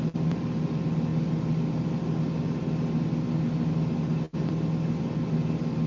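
Steady low hum with a faint hiss, background room or line noise, briefly cutting out twice.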